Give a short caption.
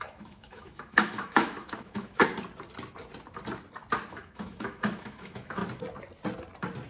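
Great Dane eating raw meat and licking at a stainless steel bowl.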